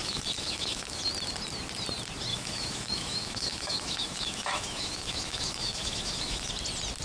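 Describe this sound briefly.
Birds singing in the woods, a wavering high chatter with a few louder chirps, over scattered sharp clicks and crackles.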